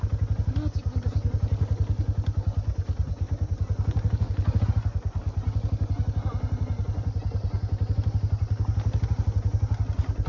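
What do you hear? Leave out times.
Royal Enfield motorcycle engine running at low speed under load, pulling the bike over a rocky track with a steady, even beat.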